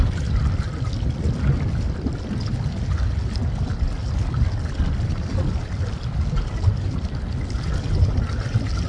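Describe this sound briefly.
Water trickling and splashing along the hull of a small inflatable electric-powered boat under way, over a steady low rumble.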